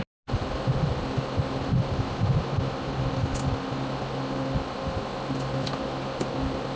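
Steady mechanical hum, with a few light knocks in the first two seconds and three sharp clicks later on, from a tape measure being handled on a sheet panel.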